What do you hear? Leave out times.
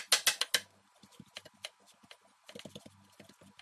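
Plastic rice paddle pressing and scraping sticky cooked rice against a plate, in quick bursts of clicky taps and scrapes.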